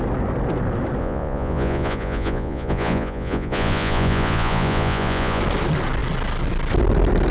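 Steady road and engine noise of vehicles driving, heard from inside, with a few brief clicks about one and a half to two and a half seconds in. The noise changes abruptly about three and a half seconds in and again about six and a half seconds in, where a steady low hum joins it.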